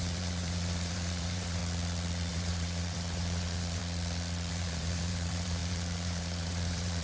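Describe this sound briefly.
Gnome Monosoupape nine-cylinder rotary engine of a Fokker E.III reproduction, started by swinging the propeller.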